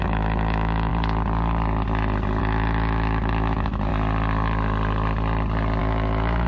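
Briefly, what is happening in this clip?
A 2012 Mazdaspeed3's turbocharged 2.3-litre four-cylinder, fitted with a full 3-inch exhaust, idling just after starting.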